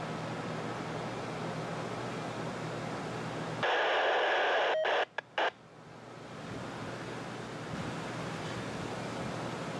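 A radio scanner cuts in with a burst of static about three and a half seconds in, lasting about two seconds and ending in a few quick crackles. Under it is the steady low rumble of an idling diesel locomotive.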